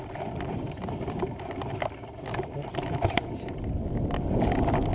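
Mountain bike riding a woodland dirt trail: the tyres rumble over the ground, with short knocks and rattles from the bike over bumps. The noise grows louder toward the end.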